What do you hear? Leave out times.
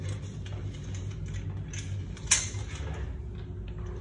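Sharp metallic clicks and knocks of a pliers wrench gripping and turning the chrome nut on a Sloan flushometer toilet valve.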